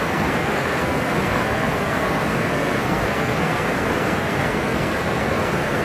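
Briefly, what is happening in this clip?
Very heavy rain falling on a greenhouse roof: a steady, dense hiss with no letup.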